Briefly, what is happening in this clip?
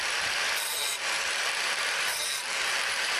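Electric angle grinder running with a small abrasive disc, cutting serration notches into the curved edge of a plough-disc steel blade.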